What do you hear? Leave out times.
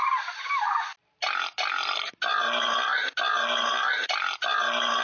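A run of different animal calls spliced back to back, each clip ending in an abrupt cut. It opens with demoiselle cranes calling.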